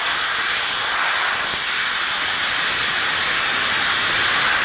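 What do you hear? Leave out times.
Small turbojet engine of a Mitchell Wing B-10 ultralight flying wing running: a loud, steady jet hiss with a thin high whine.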